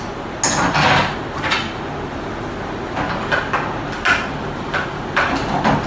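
Irregular clicks, knocks and scrapes of a brush cutter's debris guard being fitted and clamped onto the shaft near the blade head, the loudest cluster about a second in.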